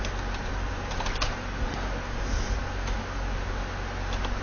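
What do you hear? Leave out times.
Computer keyboard typing: keystrokes come in short, scattered runs with pauses between them, over a faint steady low hum.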